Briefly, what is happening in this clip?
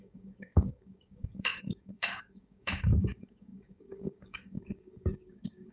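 Cutlery and dishes clinking at a meal table: scattered light clicks and clinks.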